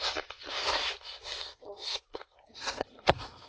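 Handling noise from the phone filming: rubbing and rustling on its microphone while it is moved and repositioned, then two sharp knocks a little after two and a half seconds in.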